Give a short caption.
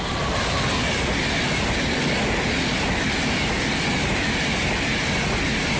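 Electric trains passing through a station at speed, a loud rushing noise of wheels on rail.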